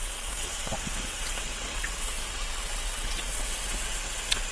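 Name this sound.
sizzling beef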